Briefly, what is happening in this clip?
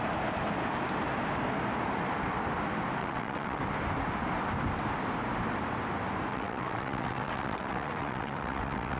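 Jet airliner on its landing approach passing low overhead. Its engine noise swells and peaks with a high whine that falls in pitch as it goes by.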